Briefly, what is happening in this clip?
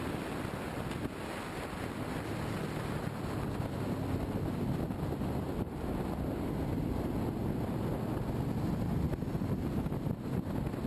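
Wind buffeting the microphone of a moving Ducati Multistrada, with the bike's V-twin engine running underneath.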